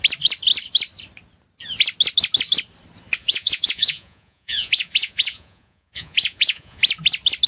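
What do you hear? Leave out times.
Bar-winged prinia (ciblek) singing loudly.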